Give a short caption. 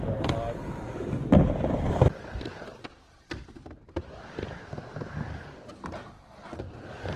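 Skateboard wheels rolling on a wooden vert ramp, with sharp clacks of the board and trucks hitting the ramp and coping.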